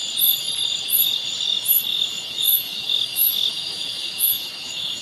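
Night insects, crickets among them: a steady high trill, with a second, higher chirp repeating evenly about three times every two seconds.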